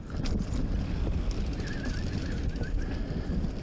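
Wind buffeting the microphone of a camera on a mountain bike rolling along a dirt trail, with the steady rumble of the tyres and ride over rough ground and a few short rattling clicks from the bike.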